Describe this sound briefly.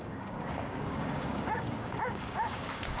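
A dog barking repeatedly, about a dozen short, fairly high-pitched barks, over a steady low rumble.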